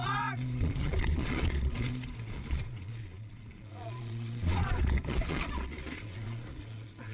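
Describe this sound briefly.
Car engine running and revving, heard inside the cabin while driving over a rough dirt track, with repeated loud thumps and rattles as the car hits bumps.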